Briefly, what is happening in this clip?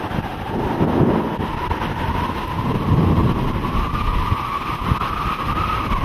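Steady rumbling noise inside a vehicle.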